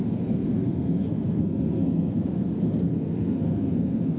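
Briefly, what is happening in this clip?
Steady low roar of an Airbus A320-family jet airliner's engines and rushing air, heard from inside the passenger cabin during the climb after takeoff.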